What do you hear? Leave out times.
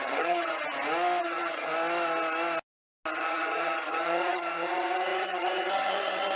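Chainsaw running while carving wood, its engine pitch repeatedly dipping and rising as the bar is pressed into the wood and eased off.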